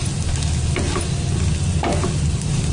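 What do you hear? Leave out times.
Scrambled egg and fenugreek leaves sizzling in a frying pan while a wooden spatula stirs and scrapes through it, with scattered clicks of the spatula against the pan.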